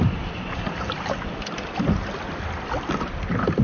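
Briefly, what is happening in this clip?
Water lapping and slapping against a kayak hull at sea.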